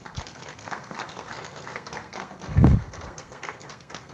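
Audience clapping: many hand claps overlapping irregularly. About three seconds in, a single low thump is the loudest sound.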